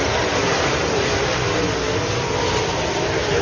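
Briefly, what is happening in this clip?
A pack of dirt-track modified race cars racing around the oval, their engines running at full throttle in a loud, unbroken wall of sound.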